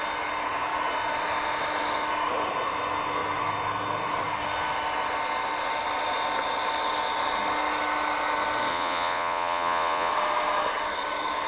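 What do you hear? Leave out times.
Handheld electric heat gun running steadily, its fan blowing hot air with a constant motor whine. It is heating vinyl wrap film around a car's fuel filler door.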